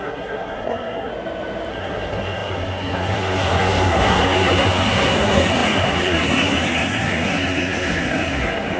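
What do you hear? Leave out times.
Diesel freight trains passing on adjacent tracks.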